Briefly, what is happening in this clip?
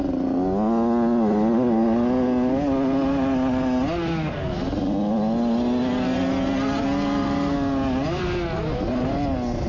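Yamaha YZ85 two-stroke 85cc dirt bike engine revving up and dropping back again and again as the rider accelerates, shifts and rolls off the throttle.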